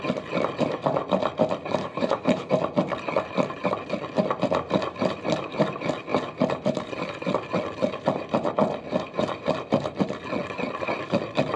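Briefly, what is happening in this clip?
Wooden pestle pounding and grinding wet chopped green chillies, garlic and coriander in a clay kunda mortar.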